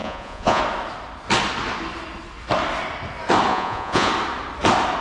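Padel rally: the ball being struck by solid padel rackets and bouncing, six sharp pops spaced about a second apart, each with a short echo.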